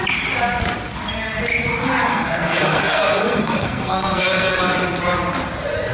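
Juggling balls being tossed and caught by hand, giving a few scattered sharp slaps and soft knocks in a large hall.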